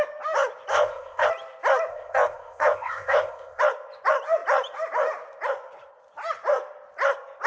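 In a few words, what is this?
dog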